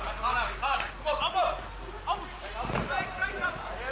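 Scattered shouts of players' voices across a football pitch, words not clear, with one sharp thud about three seconds in from a football being kicked.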